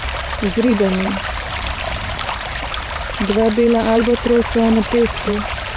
fragment from a reading session, poem Tihožitje (Still life) by Danilo Kiš
Malečnik, Slovenia